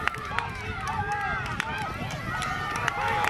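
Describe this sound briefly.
Crowd of spectators shouting and cheering at a horse race, many voices at once.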